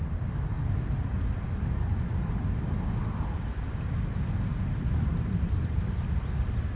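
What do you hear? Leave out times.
Steady low rumble with a faint hiss above it.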